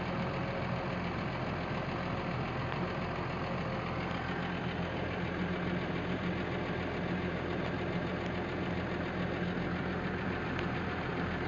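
New Holland T6050 tractor engine running steadily at a constant speed, heard from inside its cab.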